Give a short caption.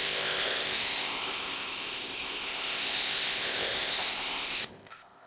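Low-pressure water spray hissing onto a car's painted bodywork as it is rinsed.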